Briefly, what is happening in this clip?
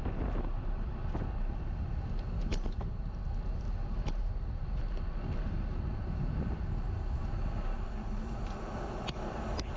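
Steady wind and road rumble on a bicycle-mounted camera riding along a paved road, heaviest at the low end, with scattered small knocks and clicks from bumps.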